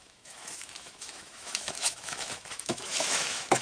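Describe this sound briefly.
Rustling and crinkling of an insulated nylon bag being handled and set aside, with scattered light clicks.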